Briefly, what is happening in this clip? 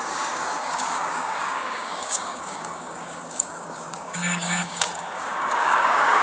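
Road traffic passing.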